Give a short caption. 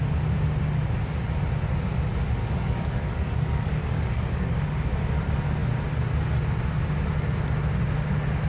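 New Holland combine harvester running steadily while harvesting wheat: an even low drone of its engine and threshing machinery.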